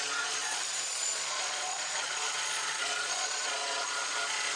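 Electric angle grinder running steadily under load, grinding welds flush on a steel car trunk lid where holes were welded shut.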